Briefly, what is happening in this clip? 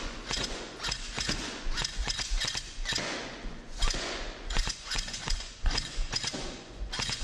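Airsoft rifle firing at balloons, mixed with balloons popping and running footsteps on a debris-covered floor. The result is a dense, irregular run of sharp knocks and thuds.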